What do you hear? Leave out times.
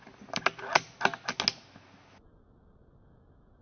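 Air rifle shot.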